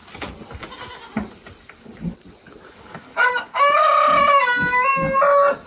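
A rooster crowing once, starting about three and a half seconds in: a short first note, then a long held call that drops in pitch partway and lifts again at the end.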